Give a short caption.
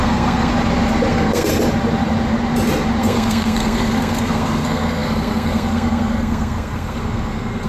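A single-car Stadler diesel railcar running on the rails: a steady rumble of engine and wheels with some held tones.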